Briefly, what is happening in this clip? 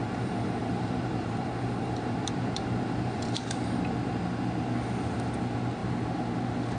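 A steady low machine hum, unchanging throughout, with a couple of faint clicks.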